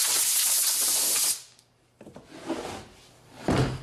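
Compressed-air blow gun on a shop air hose hissing in short blasts. There is one blast at the start, a longer one lasting over a second, then a low thump about three and a half seconds in and another blast near the end.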